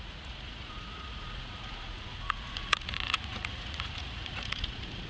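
Two diesel locomotives approaching slowly side by side, their engines a steady low rumble. Thin squealing tones come and go, and a cluster of sharp clicks and rattles falls about three seconds in.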